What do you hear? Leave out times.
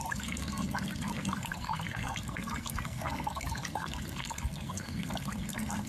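A thin stream of water falling and trickling into a moss-covered stone water basin, a dense steady patter of small splashes and drips.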